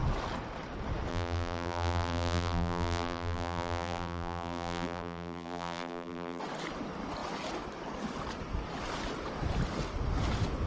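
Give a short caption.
Shallow ocean surf washing in small waves right at the microphone, in surges that rise and fall, with wind rumbling heavily on the microphone through most of it.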